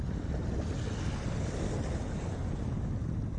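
Wind buffeting the microphone in a steady low rumble, over the wash of sea waves that swells about a second in.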